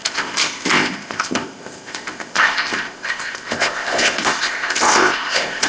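Hard plastic packaging being handled: a clear plastic shell and a green plastic tray crackling and clattering as the mouse is lifted out, in a series of irregular rustles and knocks.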